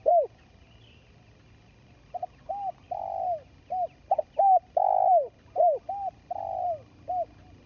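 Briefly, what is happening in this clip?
Spotted dove cooing.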